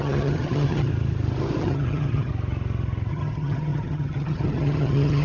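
Motorcycle engine running steadily under way, a low pulsing drone.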